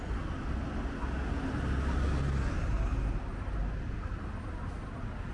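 Road traffic on a city street: vehicles running past with a steady low engine rumble, one passing more loudly about halfway through.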